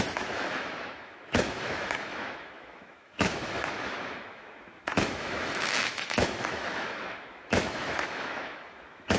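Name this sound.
firework cake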